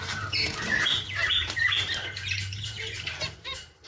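Zebra finches in a cage giving short chirping calls, about two a second, several birds overlapping.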